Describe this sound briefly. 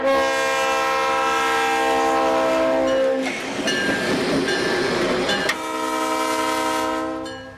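Diesel locomotive's multi-chime horn sounding long blasts for a grade crossing.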